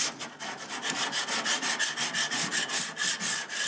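A dual grill scraper rasping rapidly back and forth across a Holland Grill's cooking grid, at about four to five strokes a second, as it scrapes off built-up black charred grease.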